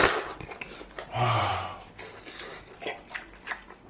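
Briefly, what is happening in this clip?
A person eating hot udon noodles and broth.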